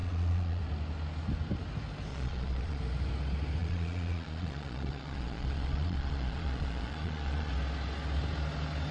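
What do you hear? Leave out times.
A large vehicle engine running steadily with a low hum.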